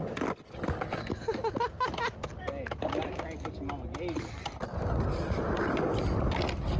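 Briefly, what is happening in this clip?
Skateboards rolling on concrete, with the sharp clacks of boards being popped and landed during flat-ground tricks.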